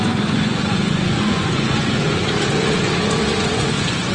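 Vegetable rolls sizzling as they deep-fry in a wok of hot oil, over a steady low rumble.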